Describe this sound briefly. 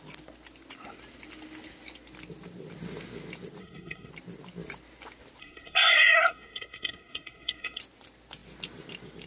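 A cat licking and smacking at a tube of lickable paste treat, a run of small wet tongue clicks.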